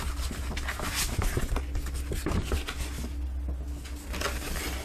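Folded paper posters rustling and crinkling as they are handled and unfolded, in irregular bursts over the first three seconds and again near the end. A steady low hum runs underneath.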